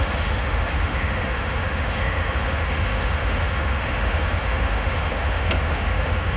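KiHa 110 series diesel railcar idling while standing still: a steady low engine rumble.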